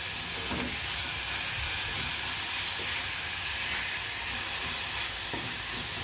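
Chopped garlic, onion and spring onion sizzling steadily in hot oil in a saucepan, with a wooden spoon stirring through them and giving a few light scrapes.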